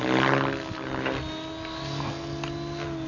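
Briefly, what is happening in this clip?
Electric Forza 700 RC helicopter flying overhead.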